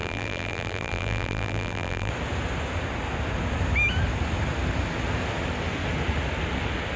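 Surf washing on the beach under a steady wind, with a low rumble of wind on the microphone. About halfway through, one short rising bird chirp.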